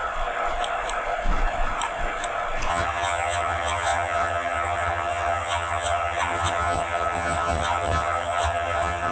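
Scattered light clicks of computer mouse and keyboard use, coming in short irregular runs, over a steady background hum, with a few dull low thumps.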